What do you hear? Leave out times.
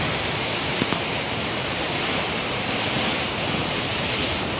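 Steady rushing hiss of outdoor forest ambience, even throughout and brightest in the upper range, with no distinct events.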